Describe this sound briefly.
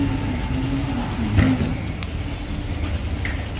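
Pencil lead scratching over paper as it traces the outlines of a drawing, faint and irregular, over a low steady hum.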